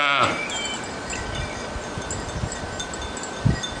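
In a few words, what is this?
sheep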